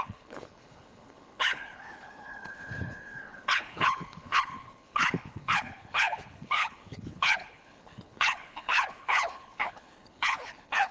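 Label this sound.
dog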